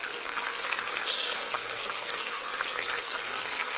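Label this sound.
running water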